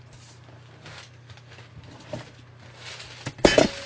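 Drafting rulers and pattern paper handled on a cutting table: faint rustling and light knocks, then a sharp clatter near the end as a long curved ruler is set down, with a brief ringing tone after it.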